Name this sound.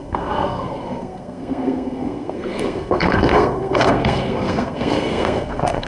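knocks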